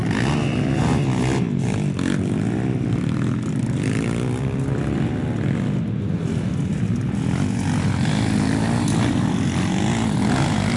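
Several pit bikes riding the track together, their small engines revving up and down, the pitch rising and falling as the riders open and close the throttle.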